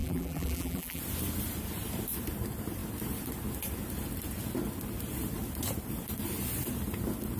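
Wood fire crackling in a small titanium wood stove: scattered sharp pops about once a second over a low steady rumble, the loudest about a second in.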